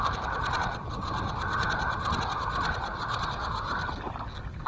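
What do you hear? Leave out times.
Spinning fishing reel being cranked steadily, a fast even rasping whirr, as the line is wound in.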